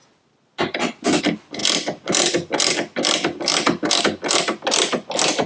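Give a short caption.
Hand ratchet clicking as it is swung back and forth to drive screws, in three long runs of quick, even pawl clicks with short pauses between them.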